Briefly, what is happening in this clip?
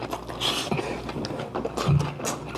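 Eating sounds from a kimchi-jjim meal: slurping and chewing of braised kimchi, with a few short hissy slurps and many light clicks of chopsticks against the dishes.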